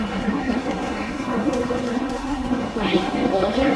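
Hoofbeats of lead ponies walking on the racecourse's sand track, under a steady background of indistinct voices.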